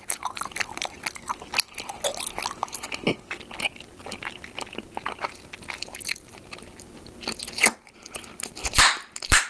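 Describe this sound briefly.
Gum chewed close to the microphone with a steady patter of small clicks, broken by loud sharp gum pops.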